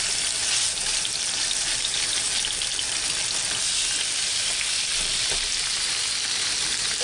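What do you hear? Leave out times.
Skinless trout fillet sizzling steadily in hot oil in a frying pan.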